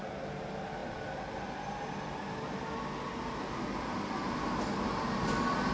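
SŽ class 310 Pendolino electric tilting train approaching along the platform and running past, growing steadily louder as it comes, with a steady hum over the rumble and a few sharp clicks near the end.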